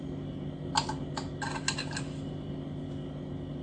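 A few light kitchen clicks and taps, mostly bunched together from about one to two seconds in, over a steady low hum.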